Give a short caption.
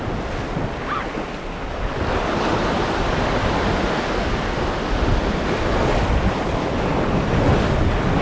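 Ocean surf washing against the rocks, with wind buffeting the microphone as a low rumble.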